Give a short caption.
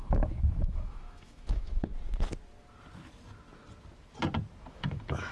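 Handling knocks and thumps as a plastic and aluminium diffuser side piece is pressed against the car's underside.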